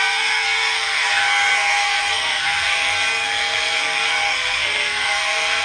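Corded electric hair clippers buzzing steadily as they are run over the head, dipping briefly in pitch twice as they are pushed through the hair. The buzz cuts off near the end.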